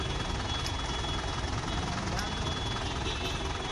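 A vehicle engine running steadily at low speed amid street noise, with faint voices in the background.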